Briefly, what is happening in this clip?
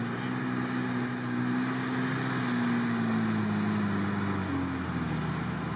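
Off-road vehicle engine labouring through swamp mud.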